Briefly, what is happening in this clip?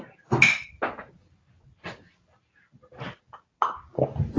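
Scattered knocks and light clatter from someone fetching a cup of water in a kitchen.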